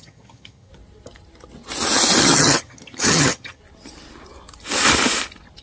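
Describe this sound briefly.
Tableware clinking and knocking as crab ramen is served from a stainless steel pot into bowls with a ladle and chopsticks. The clinks are sparse and faint.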